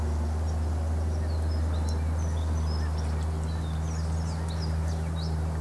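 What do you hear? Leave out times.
A steady low hum runs throughout, with scattered, faint, short high chirps of small birds over it.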